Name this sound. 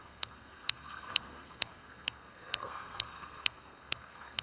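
clicking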